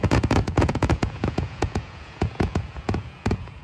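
Fireworks going off: a fast run of cracks and bangs in the first second or so, then separate bangs spaced a fraction of a second apart. A whistling tone starts right at the end.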